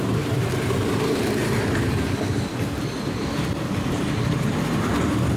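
Busy street traffic noise: a steady, dense rumble of passing vehicles.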